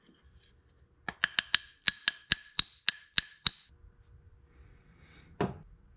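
A wooden stick rapping a plaster core box about a dozen times in quick succession, four to five knocks a second, to loosen the green-sand core inside, followed by a single knock about two seconds later.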